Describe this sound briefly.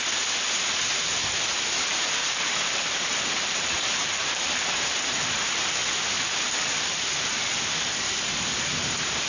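Heavy rain pouring down steadily: a dense, even hiss with scattered sharper ticks of individual drops striking.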